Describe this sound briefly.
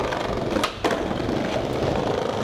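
Skateboard wheels rolling steadily over a tiled floor, with a handful of sharp knocks of the board through the ride.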